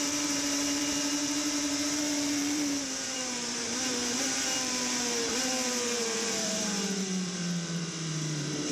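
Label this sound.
motorcycle engine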